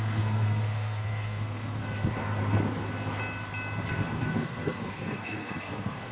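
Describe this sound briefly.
A train passing.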